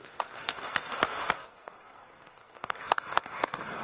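Audience applauding: dense clapping that fades about halfway through, then a few scattered claps near the end.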